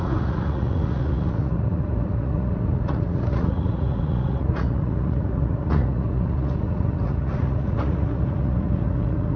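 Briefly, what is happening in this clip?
Corn silage baler-wrapper running.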